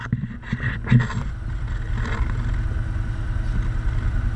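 Can-Am Commander side-by-side's V-twin engine running as it drives up a gravel track, growing louder as it approaches, with a single sharp knock about a second in.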